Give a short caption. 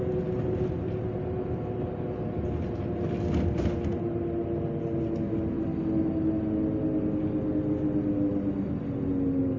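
MAZ-103 city bus under way, heard from inside.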